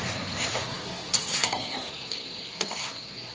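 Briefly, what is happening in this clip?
Mutton pieces sizzling in oil in a kadai as they are browned with spices (bhuna), stirred and turned with a metal spatula that scrapes and clicks against the pan.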